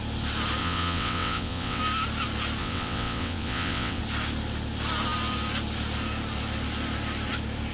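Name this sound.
nail drill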